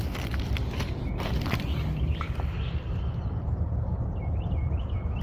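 Footsteps on wood-chip mulch and scattered clicks, over a steady low background noise, with a bird giving a few short chirps about two-thirds of the way through.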